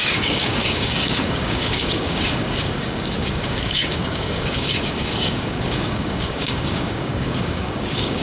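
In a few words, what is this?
paper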